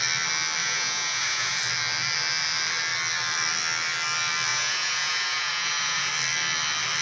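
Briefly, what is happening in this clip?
Electric hair clipper running with a steady buzz as it cuts the hair on the side of the head down short.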